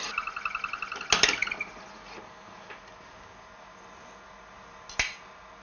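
Drill bit boring into a spinning wooden pen blank on a wood lathe, then a brief pulsing squeal as the bit is cranked back out of the hole. There is a sharp knock about one and a half seconds in and another near the end, over a faint steady hum.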